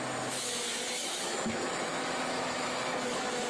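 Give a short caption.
John Deere forestry harvester running steadily while its harvester head feeds logs through and saws them to length. About eight short, bright bursts rise over the engine as the head's saw cuts through the wood.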